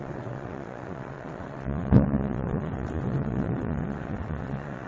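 Thunder: a sudden clap about two seconds in, its low rumble rolling on for a couple of seconds and fading, over a steady hiss of rain.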